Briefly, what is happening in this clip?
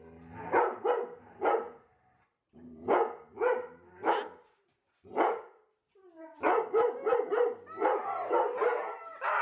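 Siberian huskies and an Alaskan Malamute puppy howling together.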